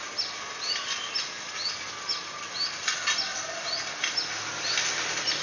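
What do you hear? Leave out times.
Small electric motor of a homemade three-wheel tractor humming faintly as it drives over a dirt path.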